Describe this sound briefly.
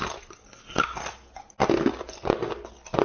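Hard, clear ice sticks bitten and chewed, a quick, continuous run of sharp cracks and crunches with a few brief pauses.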